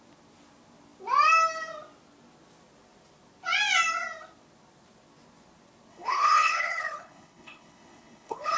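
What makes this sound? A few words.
cat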